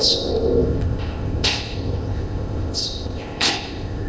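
Sharp taps about every two seconds, which fit ceremonial staffs struck on stone steps, with high bird chirps in between. A held ringing tone fades out in the first second.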